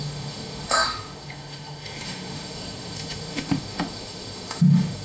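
Cookware clatter at a wok: a sharp metallic clink with a brief ring about half a second in, a few light ticks, then a dull low thump near the end that is the loudest sound, over a faint low hum.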